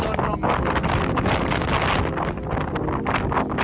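Wind buffeting the phone's microphone in uneven gusts, with a steady low hum underneath.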